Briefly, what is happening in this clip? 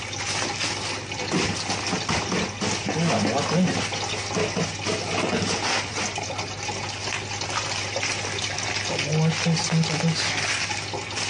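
Plastic DVD cases being handled and stacked on a tiled floor, with scattered sharp clacks.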